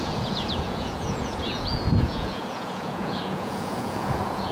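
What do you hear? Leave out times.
Birds chirping and calling outdoors over a steady background noise.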